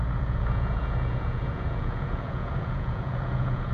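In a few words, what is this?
aircraft engine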